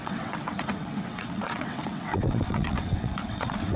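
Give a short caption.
Skateboard riding in a concrete bowl.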